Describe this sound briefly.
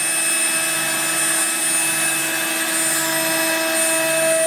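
CNC router's spindle motor running at speed with a steady, high machine whine while it mills a wooden sheet, a dust-extraction vacuum drawing through its hose.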